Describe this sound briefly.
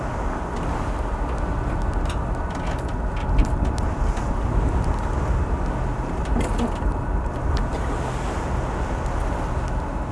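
Steady low rumble of a sailing boat motoring into a headwind, with wind on the microphone, and scattered knocks and clicks from the boom and its fittings as a crewman climbs along it.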